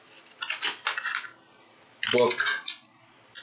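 A few sharp clicks and light rustling of cardboard and paper packaging, about half a second in, as a small folded instruction booklet is pulled out of its insert.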